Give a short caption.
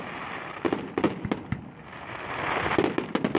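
Aerial fireworks shells bursting one after another, with sharp bangs that come singly and in quick clusters. Between the bangs there are swelling stretches of hiss and crackle.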